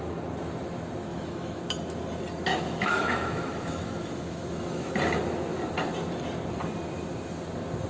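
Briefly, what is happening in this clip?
Steel workpieces and tools knocking and clinking on a steel welding table as they are handled and set down.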